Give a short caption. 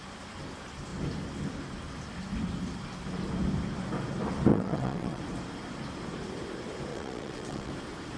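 Steady rain with rolling thunder.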